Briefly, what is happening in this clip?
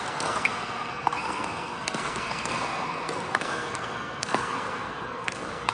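Pickleball paddles striking the plastic ball in a rally.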